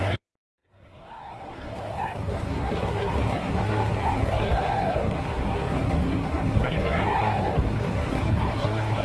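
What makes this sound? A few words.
tractor engine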